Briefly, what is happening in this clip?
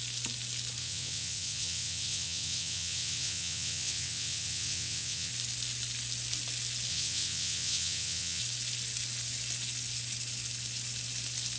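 Food sizzling steadily in a frying pan, with a few faint pops and a steady low hum underneath.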